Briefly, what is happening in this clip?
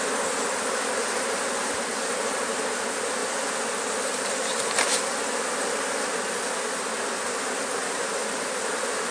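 Honeybees from an open hive buzzing steadily as a mass.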